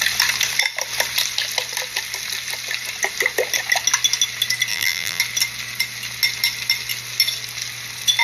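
Fork beating eggs in a glass bowl, rapid clinks of metal on glass with a short ring to each. The eggs are then poured into a pan of frying bitter melon and the bowl is scraped with the utensil, over a faint sizzle and a steady low hum.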